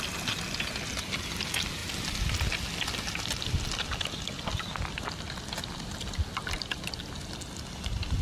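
Beaten eggs sizzling and crackling in hot fat in a pan on a campfire, starting as the egg is poured in and keeping up as more is added. A few low thumps come now and then.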